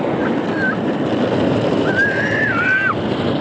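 Automatic car wash spraying water over the car, heard from inside the cabin as a loud, steady rushing. A high voice, a child's, gives two short sounds and then a longer wavering call that drops at its end.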